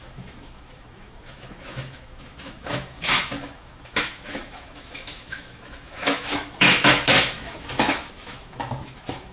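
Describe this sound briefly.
Hands handling cards, a cardboard box and metal Upper Deck Premier card tins: irregular clicks, knocks and rustles.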